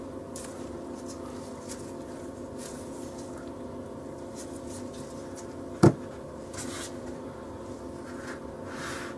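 Nitrile-gloved hands handling a small aluminium tube capsule with a stopper and cord, with faint rubbing and rustling. One sharp knock about five and a half seconds in as the metal tube is set down on the table. A steady low hum runs underneath.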